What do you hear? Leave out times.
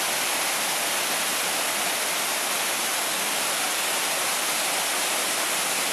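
Several thin streams of a small waterfall splashing down over mossy rock ledges into shallow pools, a steady rush of falling water that holds even throughout.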